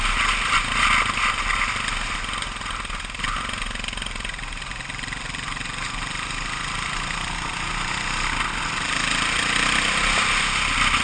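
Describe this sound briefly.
KTM 530 EXC dual-sport motorcycle's single-cylinder four-stroke engine running steadily under way, mixed with wind rush on the helmet camera and tyres on gravel; the level swells and eases gently with the throttle.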